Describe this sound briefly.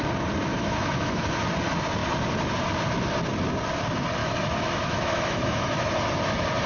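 Claas Lexion 650 combine harvester working under load, picking up and threshing a ryegrass windrow: a steady, even drone of the engine and threshing gear.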